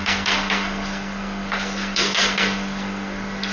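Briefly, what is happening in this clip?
Chalk tapping and scratching on a blackboard during handwriting, in several short clusters of sharp clicks with pauses between them. A steady low hum runs underneath.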